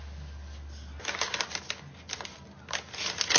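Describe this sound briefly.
Paper Mister Donut takeaway bag being unfolded and opened by hand.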